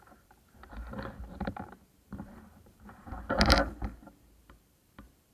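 Handling noise on the camera as it is moved: rubbing, scraping and knocks in two spells, the loudest knock in the middle, then a few short clicks near the end.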